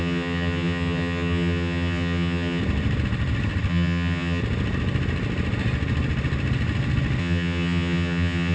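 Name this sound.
ATV engine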